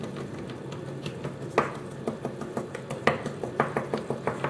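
Fork tines pricking a sheet of rolled shortcrust dough on a table: a run of light, uneven taps, several a second, over a steady low hum.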